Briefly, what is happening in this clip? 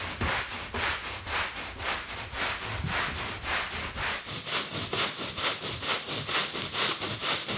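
Stiff-bristled push broom scrubbing a wet wool rug in quick, even back-and-forth strokes, working in an acidic rinse.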